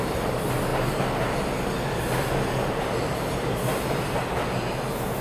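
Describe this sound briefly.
A New York City subway train on the IRT Lexington Avenue Line runs along the far track through the station, its wheels rumbling on the rails.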